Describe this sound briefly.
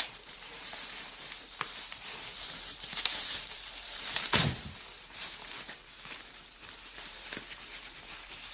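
Plastic bubble wrap crinkling and rustling as hands unwrap and pull parts out of it, with a sharp crack now and then.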